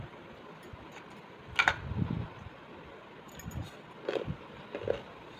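A few light clinks and taps of stainless-steel plates and bowls as food is picked up by hand, the sharpest about one and a half seconds in and a small cluster in the second half.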